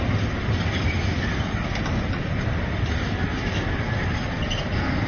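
Container freight train's flat wagons rolling past, steel wheels on the rails making a steady noise with a few faint clicks.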